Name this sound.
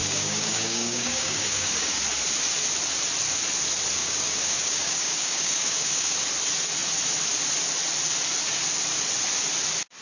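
ambient noise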